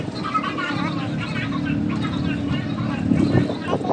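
Indistinct voices talking in the background over a steady low rumble like a nearby vehicle engine.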